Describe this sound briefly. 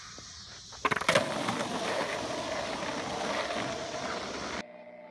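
Skateboard.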